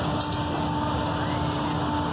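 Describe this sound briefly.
Fairground ride machinery running: a steady low rumble with a humming tone over it, and people talking in the background.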